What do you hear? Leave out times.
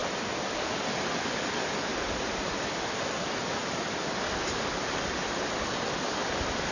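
River water rushing steadily past, an even hiss of fast-flowing water.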